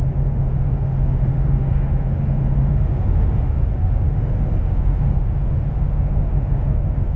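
Scania truck's diesel engine droning inside the cab while driving on a wet highway, with a steady low rumble and road noise; a low hum in the drone drops away about three seconds in.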